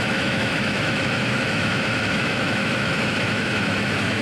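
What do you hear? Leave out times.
Airliner engine drone heard from inside the passenger cabin on approach for landing: a steady hum of several constant tones over even air noise, unchanging throughout.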